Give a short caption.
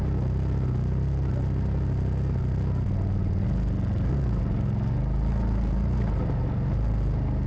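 Side-by-side UTV engine running at low revs while crawling over a muddy, rocky trail, heard from inside the cab.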